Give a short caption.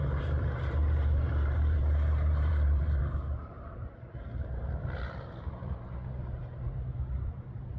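Heavy trucks' diesel engines droning as they pass on the highway, with tyre and road noise.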